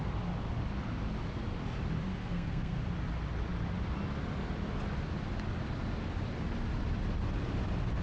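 Steady low road and engine rumble of a car driving slowly in traffic, heard inside the cabin. It grows louder near the end as the car picks up speed.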